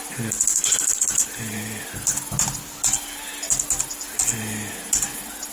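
Keystrokes on a computer keyboard as a password is typed: a quick run of about a dozen key presses about half a second in, then single, spaced-out key presses.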